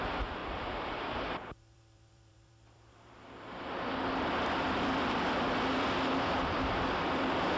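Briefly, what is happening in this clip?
Loud steady rush of wind and churning sea water alongside a ship under way, with a faint steady hum underneath.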